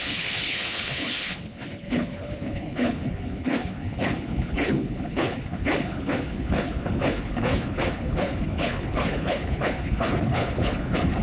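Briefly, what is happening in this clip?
Steam locomotive Sigbjörn hissing loudly as it blows steam from its cylinder drain cocks while starting off.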